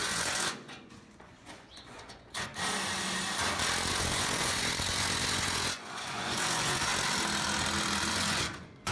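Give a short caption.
A handheld power tool, of the kind used to drive bolts and screws in assembly, running in three long bursts with short pauses between them.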